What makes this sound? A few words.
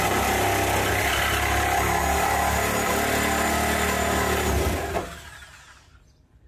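reciprocating saw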